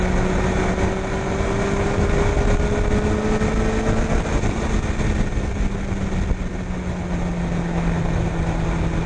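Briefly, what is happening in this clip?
Honda CBR sportbike engine running at steady cruising revs, heard from on the bike with wind and road noise.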